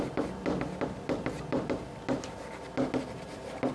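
Chalk writing on a blackboard: a quick, irregular run of sharp taps and short scrapes, about four a second, as characters are written by hand.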